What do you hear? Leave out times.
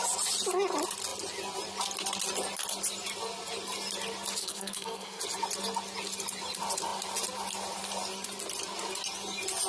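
Cooked crab being eaten by hand: shell pieces snapping and clicking as claws and legs are pulled apart, with sucking and chewing close to the microphone. A steady low hum runs underneath.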